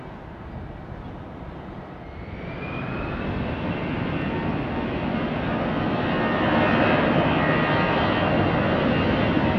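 Twin jet engines of an easyJet Airbus A320-family airliner spooling up on the runway: a low rumble with a whine that appears about two seconds in, the sound growing steadily louder until about six and a half seconds in and then holding.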